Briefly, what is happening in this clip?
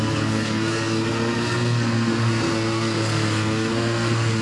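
Claas Jaguar self-propelled forage harvester chopping grass from a windrow with its pickup header: engine and chopper drum under load make a loud, steady drone of several held tones that waver slightly in pitch, over a rushing hiss of crop passing through.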